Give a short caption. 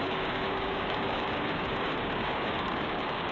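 Inside a car: steady road and tyre noise while driving.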